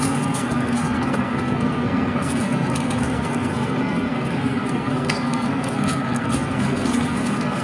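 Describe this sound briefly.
Steady whoosh and hum of a laminar air flow cabinet's blower, with scattered light clinks of steel forceps against glass petri dishes and jars.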